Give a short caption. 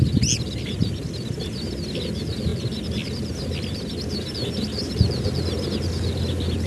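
Outdoor grassland ambience: a steady run of quick, high chirps over a low background rumble.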